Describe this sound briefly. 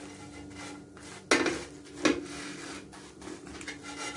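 A spatula stirring and scraping through dried anchovies in a frying pan, the dry little fish rustling against the pan, with a few sharp knocks of the spatula on the pan.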